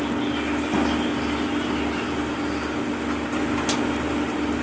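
Chicken gravy boiling hard in an open pressure cooker on a gas stove: a steady bubbling simmer with an even hum under it. There is a single light click about four seconds in.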